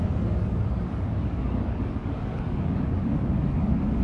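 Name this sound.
jet airliner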